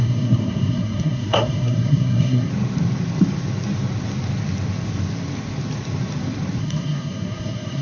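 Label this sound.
frying batter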